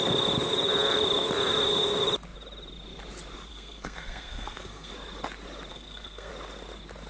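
Steady high-pitched buzzing of summer insects, a fast-pulsing drone. It drops suddenly to a much fainter level about two seconds in.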